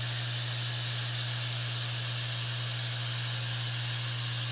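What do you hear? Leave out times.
Standing FS 625 steam locomotive venting steam: a steady hiss over a steady low hum.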